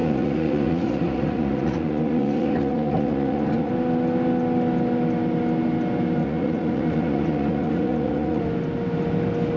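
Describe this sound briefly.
Cat 906M compact wheel loader's diesel engine and drive running steadily, the pitch stepping up and down several times as the throttle changes.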